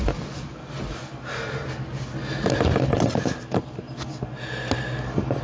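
Knocks and rubbing on a phone's microphone as it is picked up and handled, in a dense cluster about three seconds in, then a few single clicks; a low steady hum underneath.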